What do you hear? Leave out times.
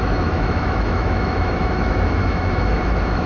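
Steady low hum of reef-aquarium pumps and circulating water, with a faint, steady high whine above it.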